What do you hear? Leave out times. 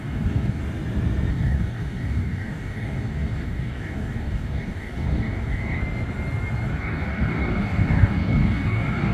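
Boeing 767-200 freighter's twin turbofan jet engines spooling up to takeoff thrust and running through the takeoff roll.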